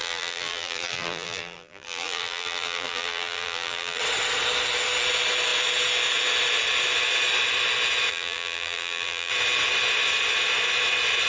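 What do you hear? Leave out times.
Angle grinder with a cut-off wheel cutting through the steel bars of an IBC tote cage, a steady high whine.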